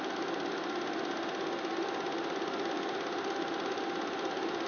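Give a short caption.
Steady mechanical whirring with a constant hum, unchanged in pitch and loudness across the picture cuts: the running noise of a film projector, not the motorcycles on screen.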